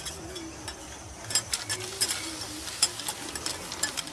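Metal spatulas clacking and scraping on a flat steel griddle as food is stir-fried, over a steady sizzle. The sharp clicks pick up about one and a half seconds in, several a second.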